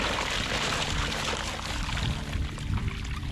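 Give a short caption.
Water pouring and trickling out of a raised cast net while a mass of small hassa (brown hoplo catfish) wriggle and flap in the mesh, giving a steady wet patter with many small ticks.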